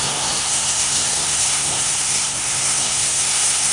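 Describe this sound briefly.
A steady hiss with a low hum underneath, even in level throughout.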